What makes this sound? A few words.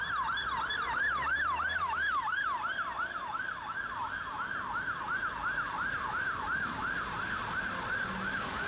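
siren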